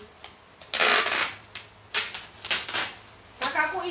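Rustling of clothing being handled, in a few short bursts of noise, with a woman's voice starting just before the end.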